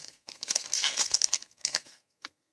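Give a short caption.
Foil wrapper of a 2014 Panini Contenders football card pack crinkling as it is handled and torn open.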